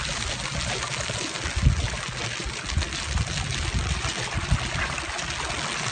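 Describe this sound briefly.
Steady trickle and patter of water from wet, thawing snow, with a few low rumbles of wind on the microphone.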